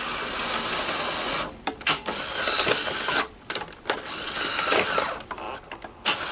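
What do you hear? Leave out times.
Sony SL-100 Betamax deck's tape transport running in four short spells, each broken off with clicks as the mechanism shifts mode while it tries to shuttle the tape. The machine will play but will not rewind, a fault the repairer takes to be probably circuit-board related.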